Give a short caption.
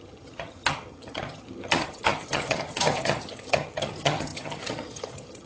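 Silicone whisk beating thick vanilla pudding and labneh in a granite-coated saucepan.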